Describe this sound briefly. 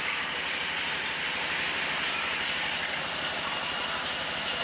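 Belt-driven metal-spinning lathe running with a loud, steady, fast low thrum as an aluminium bucket body turns on it and is pressed into shape with a hand-held bar.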